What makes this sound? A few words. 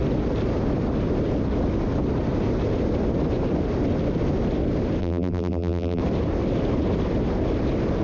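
car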